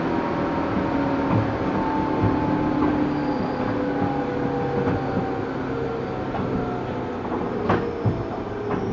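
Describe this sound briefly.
Musashino Line 205-series electric train running, its motor and gear whine falling slowly in pitch as the train slows.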